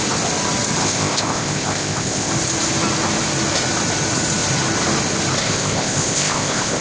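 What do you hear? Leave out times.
Waite & Saville steel-die engraving press running steadily, its sheet feeder and stamping mechanism making a continuous, dense mechanical noise.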